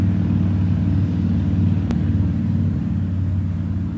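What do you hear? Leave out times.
Steady low mechanical hum from a running machine.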